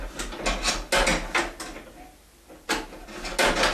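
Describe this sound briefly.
Plastic front control panel of a microwave oven being worked loose from its clips on the metal chassis: a run of sharp clicks and knocks.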